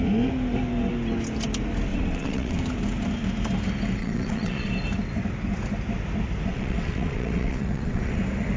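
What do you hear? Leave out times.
Street traffic: a steady rumble of motor vehicles, with engines rising and falling in pitch as vehicles pass and rev.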